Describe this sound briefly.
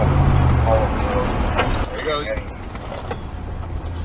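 Low steady drone of a car driving on the road.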